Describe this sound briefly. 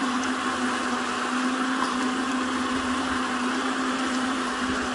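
McLane reel mower driven by a 2000 W brushless DC motor in place of its gas engine, running as it is pushed across short lawn grass: the whir of the motor, chain drive and spinning reel.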